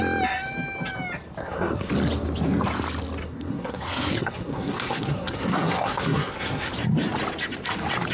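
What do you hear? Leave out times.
Farmyard pigs grunting and snuffling around a mud wallow, with a busy run of short, wet clicking noises.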